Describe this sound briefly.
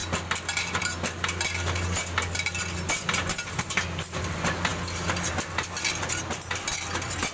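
Stirrup bending machine running, bending steel rebar into stirrups.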